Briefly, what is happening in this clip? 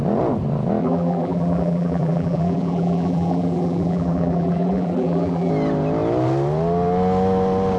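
Polaris RZR side-by-side engine pulling away and accelerating, heard from on board. Its pitch wavers.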